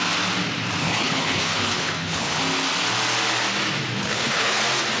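Monster truck engines running loudly and revving, the pitch rising and falling again and again.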